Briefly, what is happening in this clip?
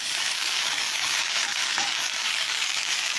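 Shredded raw potatoes sizzling steadily as they fry in a nonstick pan.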